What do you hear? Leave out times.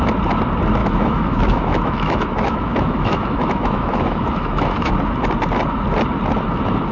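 A runner's footsteps striking the path in a quick rhythm, over a steady rushing noise of movement.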